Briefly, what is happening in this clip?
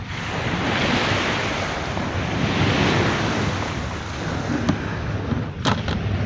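Rushing of sea waves and wind.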